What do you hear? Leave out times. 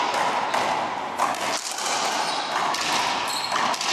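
Racquetball rally: repeated sharp cracks of the ball striking racquets and the court walls, each ringing in the enclosed court. Sneakers squeak briefly on the hardwood floor.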